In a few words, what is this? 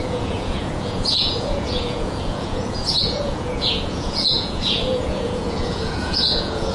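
chirping animal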